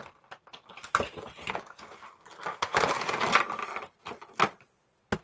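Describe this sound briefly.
A cardboard Funko Pop window box being opened and its clear plastic insert pulled out.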